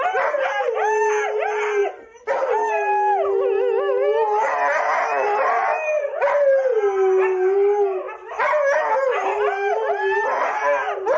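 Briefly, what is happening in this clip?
Huskies howling and yowling together in long, wavering, overlapping calls that rise and fall in pitch.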